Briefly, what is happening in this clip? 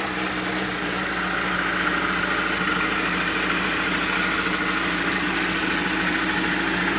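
Kawasaki 750RS (Z2) air-cooled inline-four running through a period Yoshimura muffler.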